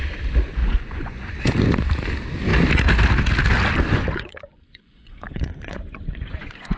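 Sea water churning and splashing over the microphone for about five seconds as a surge of foamy water swamps the camera, then quieter lapping with small splashes.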